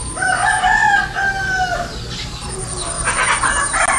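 A rooster crowing: one long, drawn-out crow starting about half a second in, with a second call beginning near the end.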